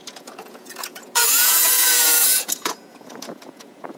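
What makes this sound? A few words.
drill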